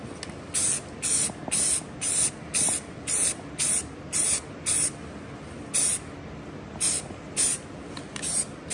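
Aerosol spray-paint can sprayed in more than a dozen short hissing bursts, about two a second at first, then more spaced out. Paint is being laid on in quick passes over a stencil.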